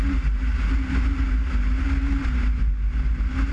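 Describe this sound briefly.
Steady engine and road noise of a car driving at an even pace, with a constant deep rumble and a steady hum.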